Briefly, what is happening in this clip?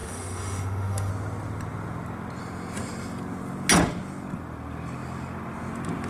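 Hammer striking the back of a hatchet set against a snapping turtle's ribs beside the backbone, cutting through the bones: about a dozen sharp knocks at uneven intervals, some in quick pairs.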